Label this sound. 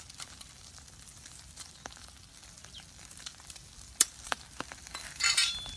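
knife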